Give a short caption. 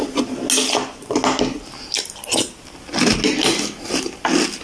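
A person chewing a mouthful of crunchy Nestlé Carlos V chocolate cereal close to the microphone, with rapid crunching.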